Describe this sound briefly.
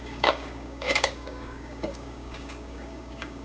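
Table knife scraping Miracle Whip out of its jar and spreading it on burger buns: scattered short scrapes and clicks, over a low steady hum.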